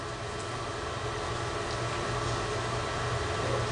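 A steady low hum, with no speech, from machinery or ventilation in the room.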